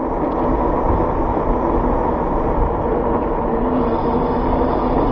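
Riding noise from a Rad Rover fat-tyre e-bike cruising on asphalt: wind rushing over the microphone and tyre rumble, steady throughout, with a faint steady hum underneath.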